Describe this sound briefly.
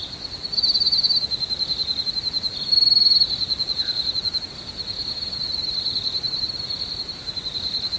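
Crickets chirping.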